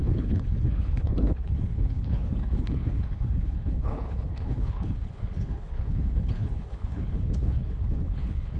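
Wind rumbling on the microphone of a camera riding along on a road bicycle, with a few light clicks from the bike.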